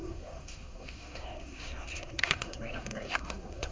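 A page of a hardcover picture book being turned, with a few sharp paper rustles about two and a half seconds in and again near the end. Soft, indistinct speech runs underneath.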